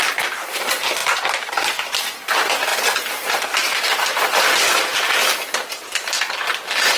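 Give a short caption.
Clear plastic parts bag crinkling and crackling in the hands as it is worked open and a part is pulled out, a dense run of sharp crackles with a few louder snaps.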